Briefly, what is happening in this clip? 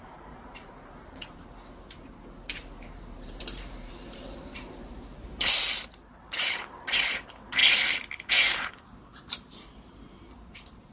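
Short hissing bursts from an aerosol spray can cleaning a small gas brush-cutter carburetor part, about fifteen quick sprays in clusters to clear built-up brown deposits. Light clicks of small metal parts being handled fall between the sprays.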